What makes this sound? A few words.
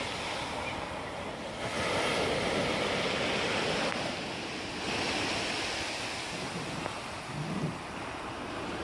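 ocean waves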